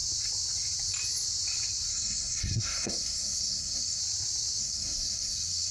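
Steady high-pitched drone of insects, with two short thumps about two and a half seconds in, the second one sharper.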